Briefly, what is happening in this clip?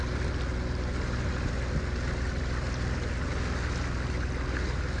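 A boat's engine running at a steady drone with water rushing past the hull, heard aboard a moving boat.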